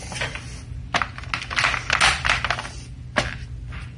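Irregular sharp clicks and taps of hard plastic, about eight in four seconds: the plastic grille and housing of a Bionaire window fan being handled and fitted back together.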